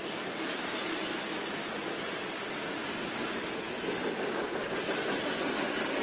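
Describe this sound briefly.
Railroad cars rolling past, with wheels clacking and squealing on the rails.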